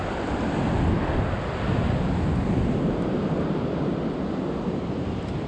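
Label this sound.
wind noise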